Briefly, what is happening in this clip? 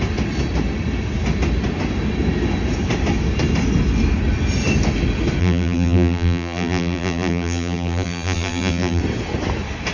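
Freight train of tank cars and empty centerbeam flatcars rolling past at close range: a steady heavy rumble with clatter from the wheels.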